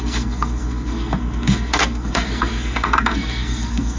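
Irregular metal clicks and scrapes as a spanner wrench works the chrome coupling collars of beer faucets mounted on a refrigerator's side, over a steady low hum.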